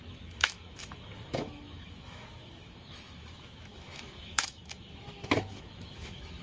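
Ears of white corn being husked by hand, with four sharp knocks as the stripped cobs are dropped into a metal bowl; the loudest, about five and a half seconds in, rings briefly.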